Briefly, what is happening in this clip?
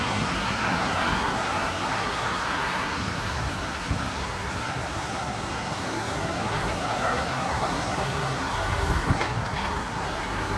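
Van engines running and pulling away, with steady road traffic noise around them.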